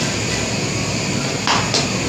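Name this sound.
clicks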